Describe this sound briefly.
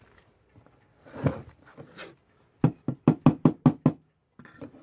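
Small hand saw cutting through thin plywood in quick back-and-forth strokes.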